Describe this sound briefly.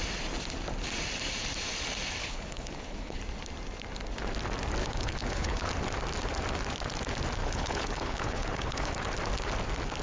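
Riding an electric unicycle in the rain.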